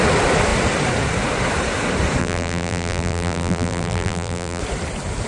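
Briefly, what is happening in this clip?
Ocean surf washing up the beach, with wind buffeting the microphone.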